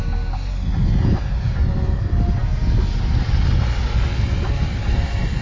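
Align T-Rex 500X electric RC helicopter in flight, its motor and rotor whine sliding in pitch as it passes, and growing louder about a second in.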